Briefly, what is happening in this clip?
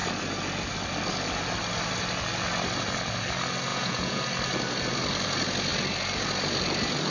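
Ultralight airplane's engine and propeller running steadily and loud.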